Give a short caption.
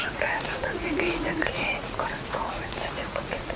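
A woman talking quietly in a whisper.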